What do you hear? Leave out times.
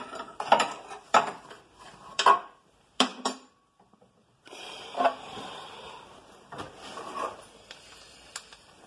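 Metal knocks and clanks of hand tools working on a car's front suspension: scattered single knocks.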